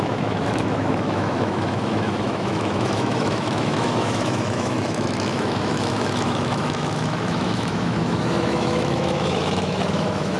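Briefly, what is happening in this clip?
A procession of classic racing and sports cars, among them Shelby Cobras and Ford GT40s, driving slowly past in a pack, many engines running together in a dense, steady drone.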